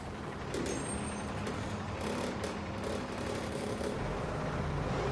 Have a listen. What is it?
Sound effects > Vehicles
Camion recolector de basura en la noche, grabado en barrio arguello. Use MKH416 y SoundDevices mixpre3 ----------------------------------------------------------------------------------------------------------------------- Garbage truck at night, passing through the Argüello neighborhood (cordoba, argentina). I used the MKH416 and SoundDevices Mixpre3.